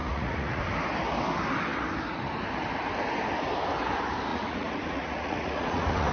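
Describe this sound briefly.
City street traffic.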